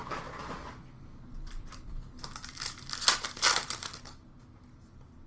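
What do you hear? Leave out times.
Upper Deck hockey card box and packs being opened by hand: pack wrappers torn and crinkled, with short clicks and taps of packs and cards being handled on a counter.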